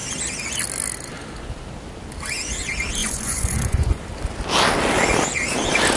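Spinning reel being cranked during a lure retrieve, its winding heard faintly in several short bursts.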